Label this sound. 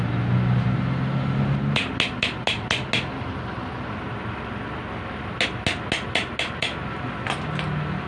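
hammer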